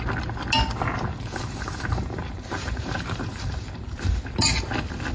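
Metal spoon knocking against the rim of a stainless steel pot, two sharp clinks about four seconds apart, while leaves are stirred into the pot.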